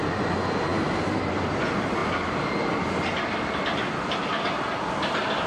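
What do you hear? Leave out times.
Jet airliner engines running.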